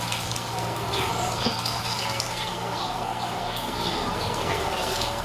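Sparrows bathing in a shallow bird bath: light splashes and drips of water, with frequent short high chirps and a steady low hum behind them.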